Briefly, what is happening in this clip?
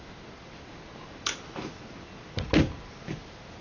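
A handful of sharp clicks from a hand working the knobs of a homemade PWM model-train controller.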